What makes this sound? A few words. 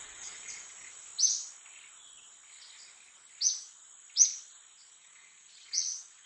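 animal chirp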